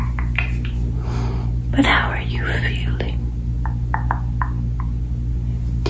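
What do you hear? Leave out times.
A woman whispering softly, in breathy phrases with pauses between them.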